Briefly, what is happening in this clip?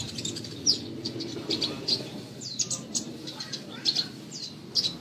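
Purple-throated sunbird chirping in quick runs of short, sharp, high notes, with a steady low rumble in the background.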